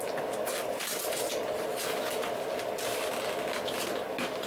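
Packing tape being pulled off a cardboard box and the box flap opened: scattered short clicks and crackles, the loudest about a second in, over a steady hum.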